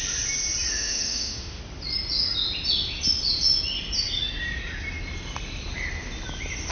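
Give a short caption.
Songbirds singing in a spring forest.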